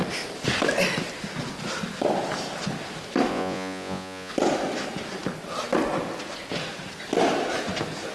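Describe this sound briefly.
A long touchtennis rally.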